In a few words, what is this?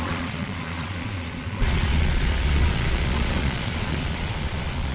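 rumble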